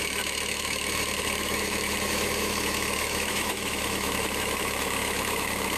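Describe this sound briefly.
Propane engine of a 1972 Hyster H50F forklift running steadily as the forklift drives off.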